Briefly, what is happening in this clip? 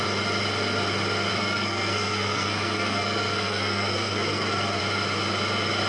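Electric motor of a potter's wheel running at a steady speed: an even hum with a higher whine above it, unchanging throughout.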